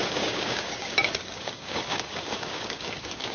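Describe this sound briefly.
Lumps of charcoal pouring out of a sack into a brick-lined pit, clattering and clinking as they land.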